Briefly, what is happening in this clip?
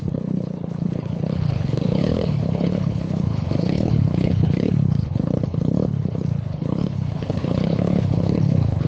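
Kawasaki KLX150 dirt bike's single-cylinder four-stroke engine running hard and revving up and down in swells as the rider holds wheelies, with scattered short clatters.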